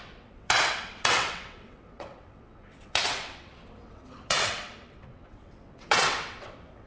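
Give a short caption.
10 m air pistols firing.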